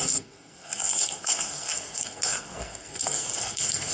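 Hands squishing and pressing pink slime mixed with foam beads: scattered soft crackles and clicks. The sound drops out briefly about half a second in.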